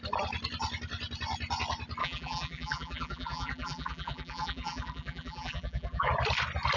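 Water splashing from a bamboo spout into a small muddy pond, over a fast, steady low pulsing. About five seconds in, it changes to louder running water, with a couple of sharp splashes near the end.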